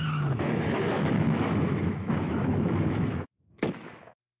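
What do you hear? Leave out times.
Car tyres screeching in a long skid that turns into a louder, rough crash noise and cuts off suddenly.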